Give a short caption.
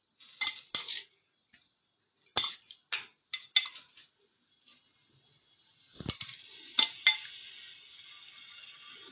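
Raw seasoned chicken breast fillets laid one by one onto a hot oiled grill plate.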